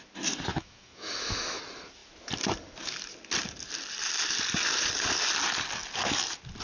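Packaging paper and a plastic wrapper rustling and crinkling as they are handled in a cardboard box, with a longer stretch of crinkling in the second half. Two sharp knocks, about two and a half seconds in and near the end, are the loudest sounds.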